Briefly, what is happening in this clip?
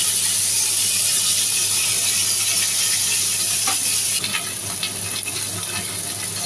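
Mackerel fillets and milkfish sizzling in oil in a hot nonstick pan.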